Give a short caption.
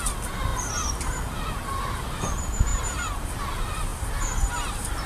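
Many birds calling at once: dense short falling chirps with a few high whistled notes, over a low wind rumble on the microphone.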